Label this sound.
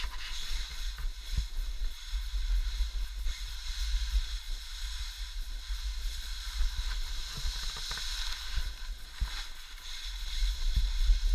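snowboard riding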